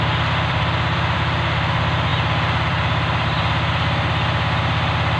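An engine idling steadily: a low, even drone with a fast regular pulse and a faint hiss above it.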